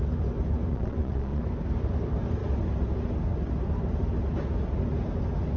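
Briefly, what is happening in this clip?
Steady low machine rumble with a constant hum, from the machinery of a building's garbage room, with a few brief knocks as plastic garbage bags are handled.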